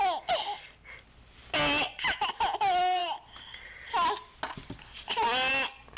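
Baby giggling in several short, high-pitched peals of laughter, with brief pauses between them.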